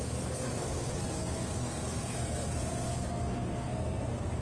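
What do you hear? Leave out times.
UV coating line for parquet flooring running: a steady mechanical hum and whir from its conveyor drives and motors.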